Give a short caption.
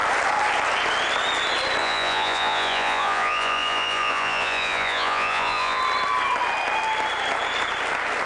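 A theatre audience applauding, starting suddenly and holding steady and loud throughout.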